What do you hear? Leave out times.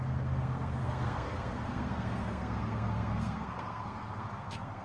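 A vehicle passing.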